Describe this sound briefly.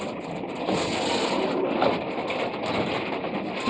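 Loaded freight wagons rolling past close by on metre-gauge track: a steady wheel-on-rail rumble and rattle, broken by repeated clanks and knocks from the wheels and couplings.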